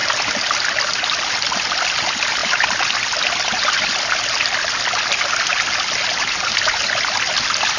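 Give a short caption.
Small natural spring-water trickle running steadily, a light, high splashing babble.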